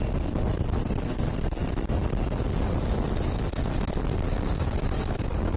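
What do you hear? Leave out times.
Modified big-turbo 1,900 cc diesel long-tail boat engine running steadily at speed under heavy load, pouring dark exhaust smoke, with rushing wake water. The loud noise holds level throughout.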